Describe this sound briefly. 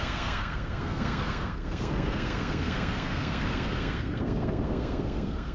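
Heavy wind noise on the microphone of a camera carried down a ski run, with the hiss of skis sliding over snow. The hiss thins briefly a few times as the skier changes turns.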